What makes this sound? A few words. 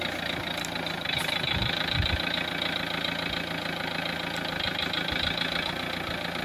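engine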